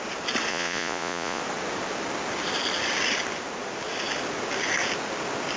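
Micro RC rock crawler's small electric motor and gearbox whirring in a few short spurts over a steady hiss.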